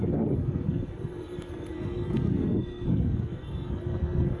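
Bombardier Traxx electric locomotive standing with its cooling blowers and equipment running: a steady whirring hum with one fixed tone and a fainter high whine above it.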